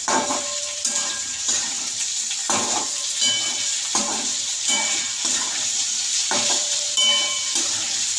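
Metal spatula scraping and clinking against a pan in strokes about every three-quarters of a second, each stroke ringing briefly. Underneath runs the steady sizzle of okra, tomato and garlic frying in hot oil.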